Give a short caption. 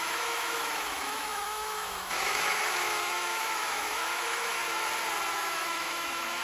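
Cordless hammer drills in hammer mode boring into concrete with masonry bits: a steady motor whine over rapid hammering.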